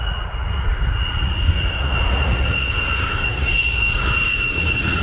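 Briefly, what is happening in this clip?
F-15E Strike Eagle's twin jet engines at takeoff power as the jet lifts off and passes.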